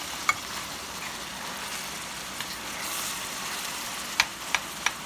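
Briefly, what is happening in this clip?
Ground beef with bell peppers and onions sizzling in a pan as a metal spoon stirs and scrapes it, with sharp clicks of the spoon against the pan.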